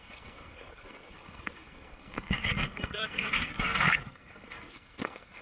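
A man's voice close to the microphone for a couple of seconds, starting a little under two and a half seconds in, exclaiming or talking with bending pitch. Before it there is a low hiss with a few clicks, typical of a snowboard scraping over packed snow.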